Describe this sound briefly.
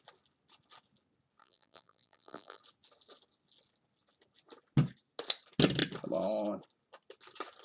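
Plastic wrapping crinkling and tearing as card boxes and supplies are handled, with a few sharp knocks and clicks.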